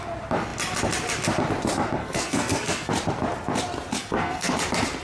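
Paintball markers firing rapid, irregular strings of shots, the sharp pops coming many per second.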